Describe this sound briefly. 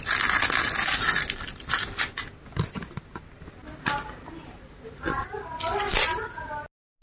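Thin black plastic sachets being torn open and crinkled, with a few sharp clicks.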